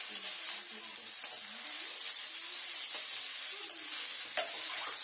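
Shredded bamboo shoots frying in mustard oil in a kadhai, a steady sizzle, with the spatula scraping and stirring them a few times.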